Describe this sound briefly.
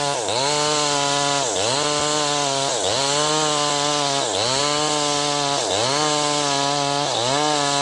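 Two-stroke chainsaw at full throttle ripping lengthwise through a jackfruit log.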